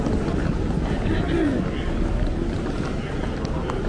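Busy airport terminal ambience: a steady low rumble with indistinct voices of passers-by and a few faint clicks.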